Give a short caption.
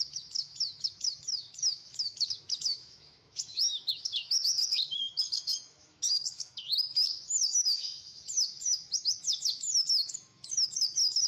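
White-eye (pleci) singing.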